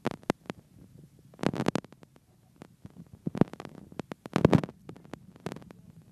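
Irregular sharp taps and clicks close to the microphone, with louder clusters about two seconds in and just under five seconds in, over a low steady hum.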